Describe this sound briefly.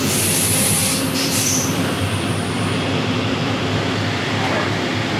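Steady rumble of a EuroNight passenger coach rolling on the track, heard inside the coach's vestibule.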